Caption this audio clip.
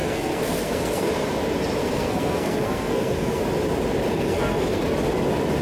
Soundscapes > Urban
Nationaltheatret Train Station Ambience
This is an audio recording of the ambience of Nationaltheatret railway station in the city centre of Oslo. The recording was made on an iPhone SE using the built-in internal microphone.
announcement, station